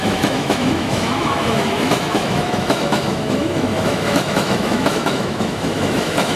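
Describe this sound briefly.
JR 285-series 'Sunrise Express' sleeper train running past along a station track, with a steady rumble and the clickety-clack of its wheels over the rail joints.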